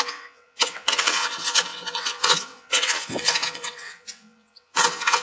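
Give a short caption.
Plastic clicks, taps and scrapes in short clusters as the bottom plate of an ASUS Chromebox mini PC is pressed back onto its case.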